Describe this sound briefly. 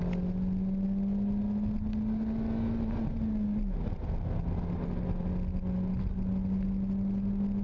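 Peugeot 207 THP's 1.6-litre turbocharged four-cylinder engine: revving up and down several times in quick succession.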